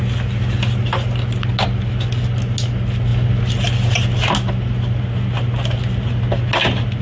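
Valve cover being worked free of the cylinder head by hand, giving scattered sharp clicks and knocks, the loudest about six and a half seconds in, over a steady low hum.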